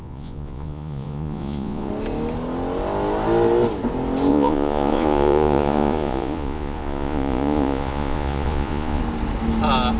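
BMW G80 M3's twin-turbo S58 inline-six, fitted with an aftermarket midpipe, heard from inside the cabin under hard acceleration. The engine note climbs for about four seconds, dips briefly at a gear change, then holds and eases off to a steady cruise.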